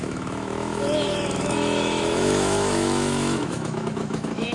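Motorcycle engine running at a steady pitch while riding along, strongest in the middle, with a brief voice over it.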